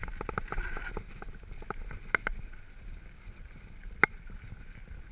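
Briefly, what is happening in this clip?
Mountain bike rolling down a stony dirt track.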